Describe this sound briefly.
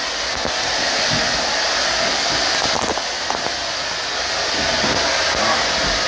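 Single-disc rotary floor buffer fitted with a tampico brush, running steadily on a hardwood floor, with a few sharp knocks.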